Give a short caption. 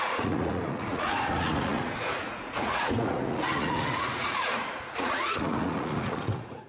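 RC monster truck's electric motor whining, its pitch rising and falling again and again as the throttle is worked, with tire noise and occasional knocks from landings on the concrete floor and ramps.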